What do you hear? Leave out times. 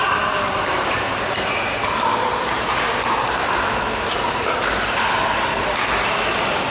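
Pickleball paddles striking a plastic pickleball: repeated sharp hits at irregular intervals.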